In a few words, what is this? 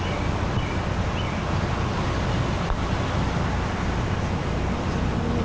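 golf putter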